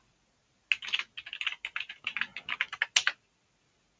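Computer keyboard typing: a quick run of about a dozen keystrokes starting about a second in, with the last stroke the loudest.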